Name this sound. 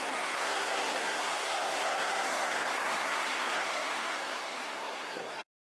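ocean waves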